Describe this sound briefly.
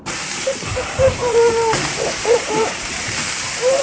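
80-20 ground beef balls sizzling as they are set down on a hot, oiled Blackstone steel griddle running on high.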